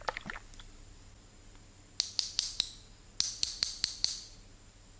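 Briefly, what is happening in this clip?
A bottle being handled.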